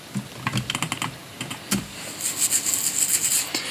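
Computer keyboard keys clicking, a run of short presses of shortcut keys, followed about two seconds in by a second and a half of light, quickly pulsing scratchy rubbing.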